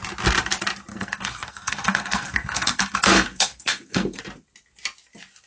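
Quick plastic clicks and rattles as a Dyson cordless stick vacuum cleaner head is pulled apart by hand, its housing and brush strip coming away from the clear base. The loudest click comes a little under three seconds in, and the clicking thins to a few faint ones for the last two seconds.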